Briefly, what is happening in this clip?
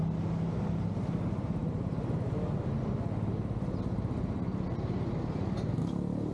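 A motor vehicle's engine running steadily on the move: a continuous low hum under a steady rush of noise.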